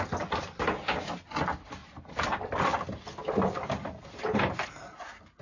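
Irregular clatter, knocks and rustling of hands handling a print and the developing trays in a cramped darkroom. The noise thins out near the end.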